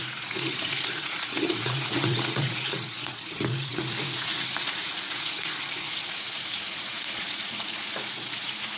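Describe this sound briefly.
Pork belly, carrot, broccoli stems and onion sizzling in hot oil in a nonstick wok, a steady hiss.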